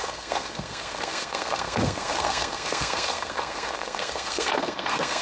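Footsteps on packed snow with scattered knocks and rustles from handling gear, and one sharp thump about one and a half seconds in.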